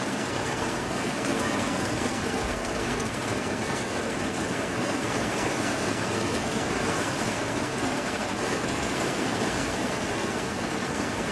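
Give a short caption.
Heavy rain falling steadily during a thunderstorm, heard from indoors behind a rain-streaked window.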